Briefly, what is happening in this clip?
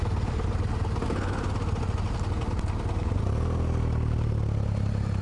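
Adventure motorcycle's engine running as it rides along a dirt track, heard from the rider's own bike.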